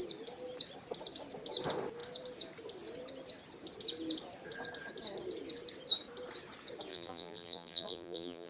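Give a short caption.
A pleci dakun white-eye singing 'gacor' in the wild 'ngalas' style: a long, nearly unbroken stream of fast, high twittering notes with only brief pauses.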